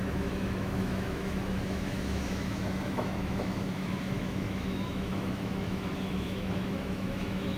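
A steady, low, constant-pitch mechanical hum with faint room noise, unchanging throughout.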